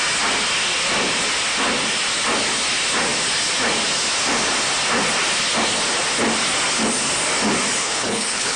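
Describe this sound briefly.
LMS Princess Coronation Class steam locomotive starting away, with a loud steady hiss of steam from its open cylinder drain cocks.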